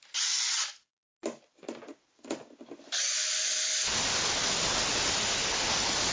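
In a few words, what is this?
drill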